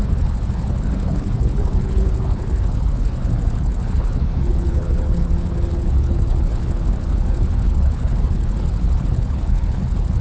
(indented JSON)
{
  "title": "Rhein river bank, Jugendpark, Köln, Deutschland - ship drone, cricket, wind",
  "date": "2019-07-18 20:25:00",
  "description": "rythmic ship drone, but the ship is already a kilometer away. a cricket close\n(Sony PCM D50, Primo EM172)",
  "latitude": "50.96",
  "longitude": "6.99",
  "altitude": "39",
  "timezone": "Europe/Berlin"
}